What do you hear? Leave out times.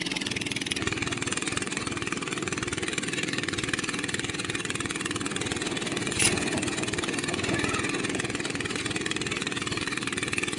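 An engine running steadily.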